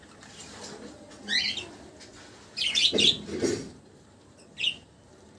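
Budgerigar giving a few short, high chirps: one about one and a half seconds in, a louder run of chirps around three seconds, and a brief one near the end.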